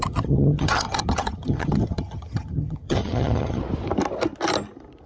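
A hunting rifle fires once, sharply, about three seconds in, and the report rings on for a moment. Before it come rustling and knocks from the hunter moving with the phone.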